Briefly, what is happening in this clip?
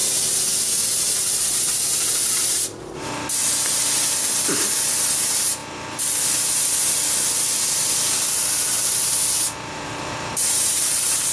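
Gravity-feed paint spray gun hissing in five long bursts with brief pauses as its trigger is pulled and released. Underneath, the Campbell Hausfeld DC080500 oil-free quiet compressor hums steadily.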